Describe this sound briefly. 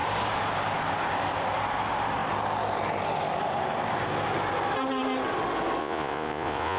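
Heavy truck and trailer driving past on a motorway: steady diesel engine and tyre noise.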